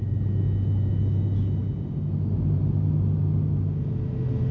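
Turboprop airliner's engines and propellers running, heard from inside the cabin beside the propeller: a steady low hum with a faint high whine above it.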